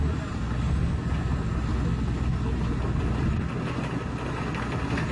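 Komatsu D65PX crawler bulldozer's diesel engine running steadily as the dozer works with its blade down, with a short louder surge about three seconds in.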